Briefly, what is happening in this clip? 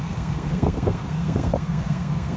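Steady low engine drone, like a running generator or motor, with a few faint knocks and handling clicks over it.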